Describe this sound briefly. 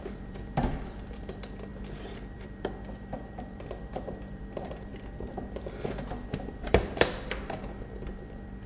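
Scattered clicks, taps and light knocks of a screwdriver and screws being worked out of a refrigerator's plastic water-dispenser panel, with a few sharper clicks standing out, over a steady low hum.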